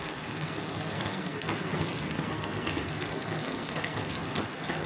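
Tomato sauce simmering in a frying pan over a gas flame: a steady sizzle with scattered small pops.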